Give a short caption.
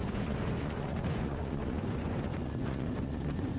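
Wind rush over the microphone mixed with a BMW inline-four superbike's engine cruising at highway speed.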